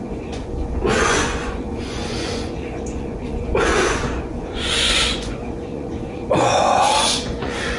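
A man breathing hard and forcefully while exercising with a steel mace: about four heavy breaths or gasps, the loudest about six and a half seconds in.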